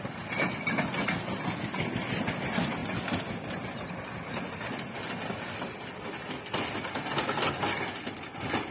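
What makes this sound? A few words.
tractor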